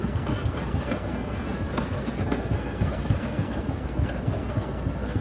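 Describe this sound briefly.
Stone jaw crusher running: a steady mechanical rumble with dense, rapid rattling and knocking.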